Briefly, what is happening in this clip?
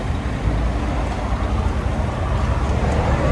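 A vehicle engine idling nearby: a steady low rumble with no distinct events.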